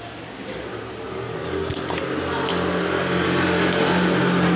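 Plastic squeeze bottle of sauce being squeezed over shredded vegetables in a glass bowl. It makes a low squelching sound that grows louder through the second half, with a few light clicks.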